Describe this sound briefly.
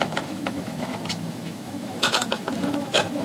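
A small screwdriver unscrewing the tiny screws of a JBL Charge 3 speaker's plastic housing: faint, irregular light clicks and ticks as the tip seats and turns.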